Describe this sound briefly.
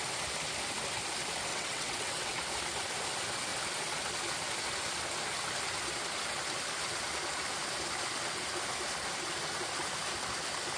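A thawing mountain stream running over rocks in small cascades between ice shelves and icicles: a steady rush of water.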